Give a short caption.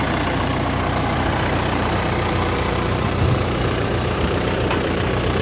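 Tractor engine running at a steady idle, driving the hydraulics of a tractor-mounted stake driver.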